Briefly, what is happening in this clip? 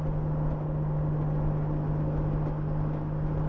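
Touring motorcycle's engine running steadily at road speed, heard from the rider's seat with wind rush. Its low drone jumps abruptly in pitch several times.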